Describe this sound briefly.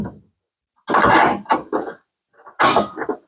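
Steel pry bar levered in the truck bed's bolt hole, scraping and clunking against the metal in four short bursts as the bed is nudged into line with the frame.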